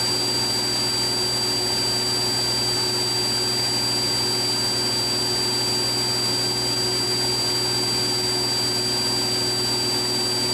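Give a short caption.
Cockpit audio of a Cessna T206 in its climb-out after takeoff: a steady hiss with a constant high-pitched whine, the engine heard only as a faint low drone.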